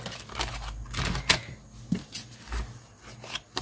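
Paper envelope and dollar bills being handled, rustling softly, with a few light clicks as coins are put inside.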